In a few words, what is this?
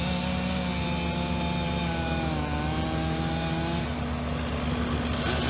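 wood chipper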